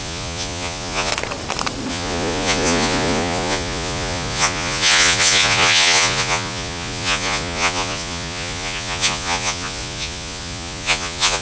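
Clear plastic sticker packaging crinkling as it is handled by hand, loudest in a short burst of crinkling a little before halfway through, with scattered light ticks and taps of paper and plastic on the page otherwise.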